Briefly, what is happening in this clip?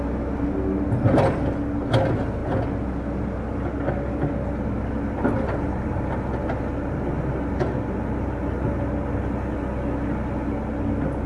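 Komatsu PC100-6 hydraulic excavator's diesel engine running steadily as the machine swings its upper structure and works its boom.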